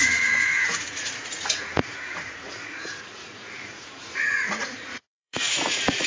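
A crow cawing: a harsh call right at the start and another a little after four seconds, with a single sharp tap between them.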